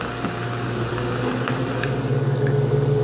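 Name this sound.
vape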